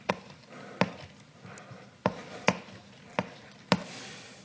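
Chalk writing on a blackboard: about six sharp taps as the chalk strikes the board at irregular intervals, with faint scratching between them and a longer scrape near the end.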